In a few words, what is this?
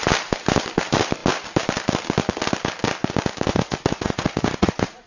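firework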